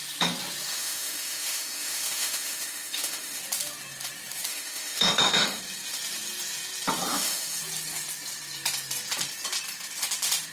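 Butter sizzling in a hot frying pan, a steady hiss, broken by several knocks and clatters of the metal pan and a utensil, the loudest about five seconds in.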